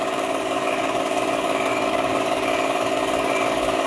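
An 8mm film projector running: a steady mechanical whir that holds one even pitch throughout.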